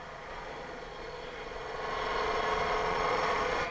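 Table saw's circular blade ripping a board of dry pine: a steady pitched running sound that grows louder about two seconds in as the blade cuts through the wood, then stops suddenly near the end.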